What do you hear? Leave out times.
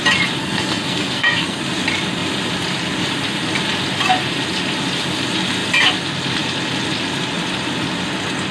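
Salted pork belly sizzling in hot oil in a pan, with a spatula scraping and tapping the pan as the pieces are turned one by one.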